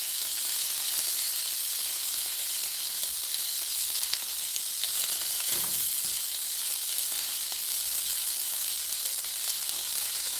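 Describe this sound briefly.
Steak searing in a smoking-hot cast iron skillet, the final sear of a reverse-seared steak.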